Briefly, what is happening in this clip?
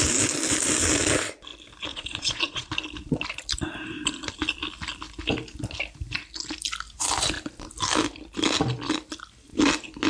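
Close-miked mukbang eating: soft chewing and small clicks.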